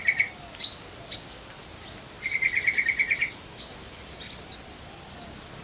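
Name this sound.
bulbul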